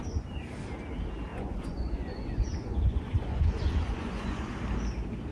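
Outdoor ambience: a few short, high bird chirps over a low, uneven rumble, with a couple of louder low thumps a little past the middle.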